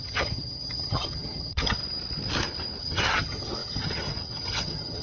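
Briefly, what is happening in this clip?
A steady, high-pitched insect drone fills the forest.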